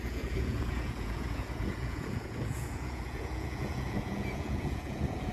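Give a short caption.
Low, rumbling, irregular noise of wind buffeting the microphone, mixed with the diesel engines of dump trucks running.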